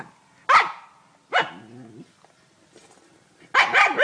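Dog barking in short, sharp barks: single barks about a second apart, then two quick barks near the end.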